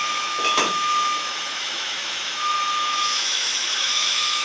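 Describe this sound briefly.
Steam locomotive letting off steam, a steady hiss with a high whistling note running through it that breaks off now and then. A few metallic clanks sound through it.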